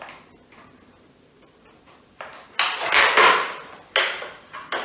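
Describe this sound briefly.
Plastic Scalextric track sections being handled and fitted together: a few soft taps.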